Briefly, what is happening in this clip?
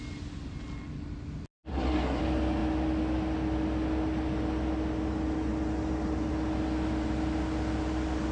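Heavy equipment's diesel engine running steadily, with a constant whine over a low rumble.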